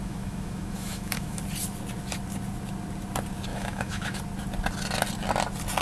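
Pages of a hardcover picture book being turned and handled: a run of irregular soft paper rustles and crinkles, starting about a second in.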